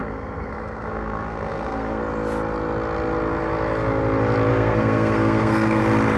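A vehicle engine's steady pitched hum over road noise, growing gradually louder as it approaches.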